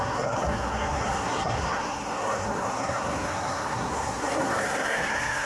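Plastic injection moulding machine running with a steady hydraulic hiss and hum, with two sharp clicks a moment apart about one and a half seconds in.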